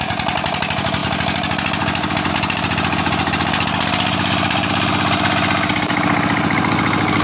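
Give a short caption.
Single-cylinder horizontal diesel engine of a tubewell pump set running with rapid, even firing knocks.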